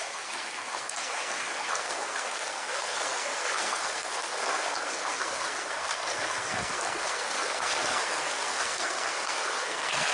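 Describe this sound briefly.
Steady trickling, gurgling water.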